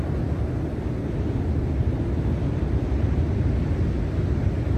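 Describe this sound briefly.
Turbulent, stormy surf: a steady, low rumble of breaking waves and churning water, with no single crash standing out.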